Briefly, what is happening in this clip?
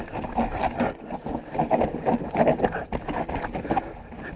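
2018 Canyon Torque CF9 Pro mountain bike riding hard down a rough trail: tyres rolling over dirt and rocks, with constant uneven rattling and knocking from the frame, chain and suspension.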